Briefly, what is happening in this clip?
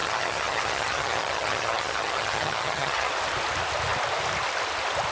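Shallow stream water rushing steadily over a rocky riffle, a continuous even wash.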